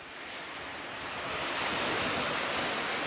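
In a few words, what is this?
ocean surf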